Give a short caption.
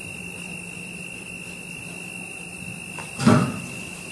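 A steady high-pitched tone with a low hum beneath it in a quiet theatre.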